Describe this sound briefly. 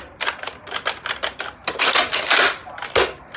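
Plastic toy foam-dart blaster being handled and primed: a run of quick sharp clicks.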